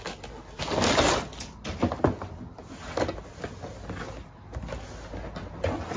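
Gift-wrapping paper rustling and tearing, loudest about a half to one seconds in, then a cardboard box being handled and opened, with scattered taps and scrapes.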